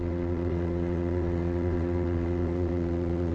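Outboard motor of a small aluminium boat running steadily at cruising speed, with the hull rushing through the water.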